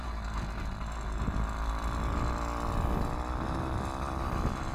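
Small two-stroke engine of a motorized bicycle kit running steadily as the bike is ridden.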